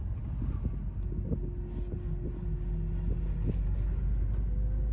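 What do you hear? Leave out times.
Engine and road noise of a moving vehicle heard from inside the cabin: a steady low rumble with scattered small knocks and rattles.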